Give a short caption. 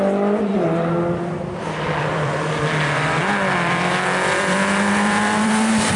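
Renault Clio RS N3 rally car's four-cylinder engine revving hard, its pitch climbing and dropping repeatedly through gear changes and lifts, with tyre noise.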